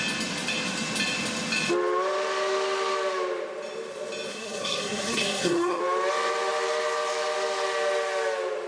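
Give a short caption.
Steam locomotive whistle sounding a chord in several blasts: a short one.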